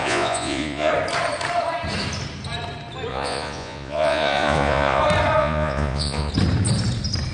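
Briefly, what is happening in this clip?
A basketball bouncing on a wooden sports-hall floor during play, with players' voices and shouts carrying through the large hall.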